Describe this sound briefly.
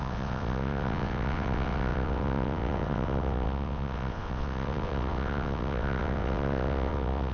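Turbocharged Polaris RZR side-by-side engine under hard throttle, its pitch rising and falling again and again as the throttle is worked, over a steady low rumble.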